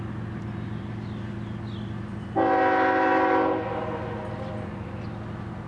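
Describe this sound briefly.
Diesel freight locomotives approaching slowly, their engines making a steady low drone that grows a little louder as they near.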